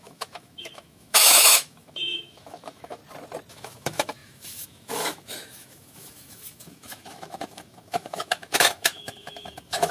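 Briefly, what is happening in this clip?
Plastic housing of a toy coin bank being handled and fitted together: scattered light clicks and rubbing.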